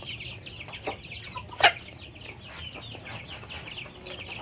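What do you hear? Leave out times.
Backyard hens and a rooster clucking now and then while foraging, over a steady high-pitched chirring background.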